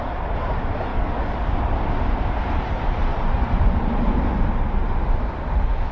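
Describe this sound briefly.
Jet engines of a four-engined Airbus A340 at takeoff thrust during its takeoff roll: a loud, steady rumble, heaviest in the low end.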